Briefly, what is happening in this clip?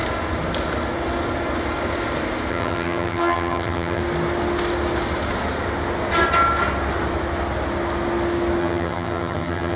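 A John Deere tracked feller buncher's diesel engine and hydraulics running steadily under work.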